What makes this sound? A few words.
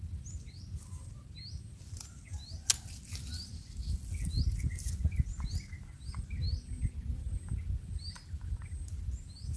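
bird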